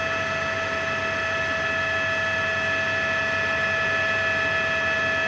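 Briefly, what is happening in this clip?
Steady whine of a helicopter's turbine engine: several high, even tones over a constant hiss.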